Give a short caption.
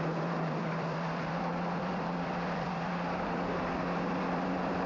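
Kawasaki SX-R 1500 stand-up jet ski's four-cylinder four-stroke engine running at steady high speed.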